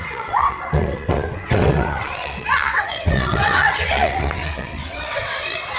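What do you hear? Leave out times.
Many children's voices chattering and calling out in a large echoing indoor hall, with a series of dull thuds scattered through.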